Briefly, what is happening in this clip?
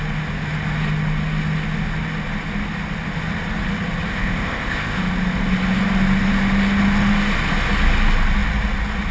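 Racing car driven hard on track, heard through a car-mounted camera: a constant rush of wind and tyre noise over the engine.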